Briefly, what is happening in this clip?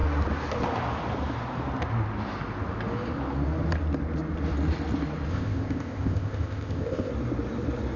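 Road traffic on the bridge roadway beside the sidewalk.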